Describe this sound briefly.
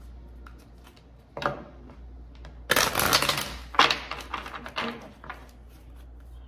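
A tarot deck being shuffled by hand: irregular bursts of cards slapping and sliding against each other.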